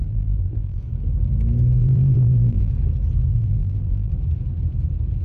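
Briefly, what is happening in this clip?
Low engine and road rumble heard inside a moving car on a wet street.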